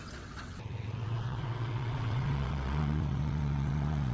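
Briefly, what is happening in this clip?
Heavy diesel earthmoving machinery running steadily.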